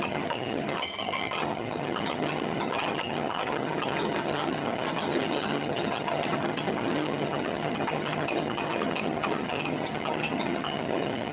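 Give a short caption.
Furniture and household objects in a room rattling, knocking and clinking without a break under strong, continuous earthquake shaking.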